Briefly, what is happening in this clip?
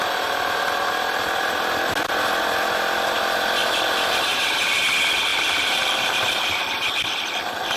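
Rental go-kart engine heard onboard at speed, its pitch climbing on the straights and falling as the driver lifts for the corners.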